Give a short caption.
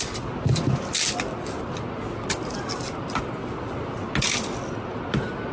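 A hand-held rock striking a wooden stake to drive it into stony ground: about a dozen sharp knocks at uneven intervals, some in quick pairs.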